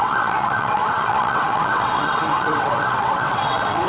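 Siren sounding in a fast up-and-down sweep, about two cycles a second, loud over the crowd.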